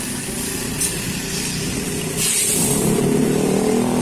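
A tour bus's diesel engine running close by. About two and a half seconds in there is a short burst of air hiss, then the engine grows louder.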